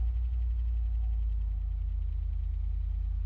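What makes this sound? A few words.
vehicle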